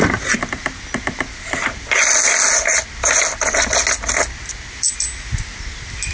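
Handling the angle grinder in its cardboard box: scraping and rustling, loudest about one and a half seconds in, among small metallic clicks and clinks as the steel quick-clamp flange nut is taken off the spindle.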